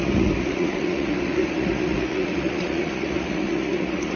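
Steady drone of running machinery with a few constant hum tones, and a brief low rumble about the first half second in.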